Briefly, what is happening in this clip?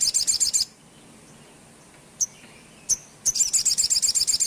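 Caged male olive-backed sunbird singing.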